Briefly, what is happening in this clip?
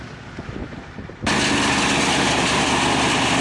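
Ford F-250 diesel pickup's engine revving as the truck drives through mud and standing water, with mud and water splashing under the wheels.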